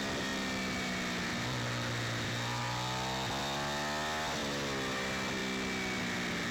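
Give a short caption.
Pit bike engine at racing speed, heard from on board: it revs up in rising runs, drops sharply and winds up again over and over as the bike accelerates out of corners and backs off into the next. Very loud throughout.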